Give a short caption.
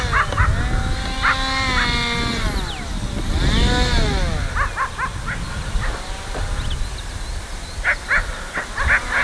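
Electric motor and propeller of an RC powered parachute.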